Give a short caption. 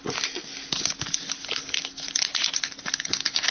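Foil wrapper of a Panini Flux basketball card pack crinkling as it is handled and torn open at the crimped top.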